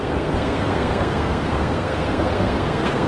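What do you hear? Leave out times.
Rough inlet water rushing and breaking in a strong current, with wind buffeting the microphone; a steady rush of noise.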